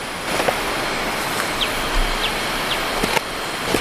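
Outdoor background hiss with a few short, high bird chirps in the middle, and two sharp clicks near the end, the second right at the close.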